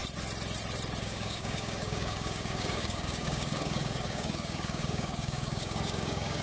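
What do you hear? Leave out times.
Mini walk-behind corn harvester driven by a single-cylinder diesel engine, running steadily under load as it takes in and strips corn stalks, with a constant mechanical clatter over the engine.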